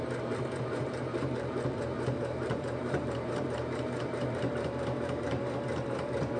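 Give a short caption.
Electric domestic sewing machine running steadily, its needle stitching through layers of denim with a fast, even clatter over a motor hum, sewing an overcasting cross stitch around the edge of a stuffed toy.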